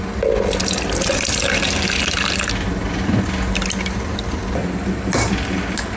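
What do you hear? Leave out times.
Kitchen knife chopping on a wooden cutting board.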